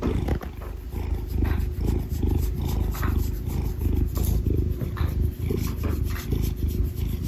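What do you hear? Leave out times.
Domestic cat purring steadily close to the microphone, a continuous low rumble, with light rustles of fur as its head is stroked.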